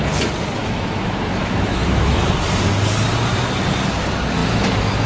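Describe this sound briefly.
Heavy diesel truck engines running, with the steady rumble of truck traffic.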